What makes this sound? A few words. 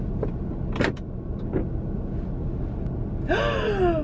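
voice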